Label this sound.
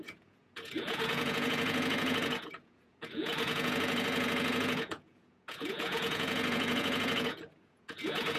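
sewing machine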